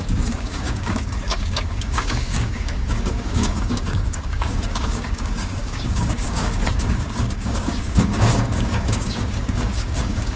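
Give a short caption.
A litter of puppies nursing from their mother: scattered suckling, smacking and scuffling noises over a steady low rumble.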